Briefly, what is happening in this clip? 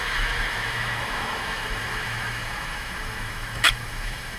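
Steady distant city and harbour background hum over open water.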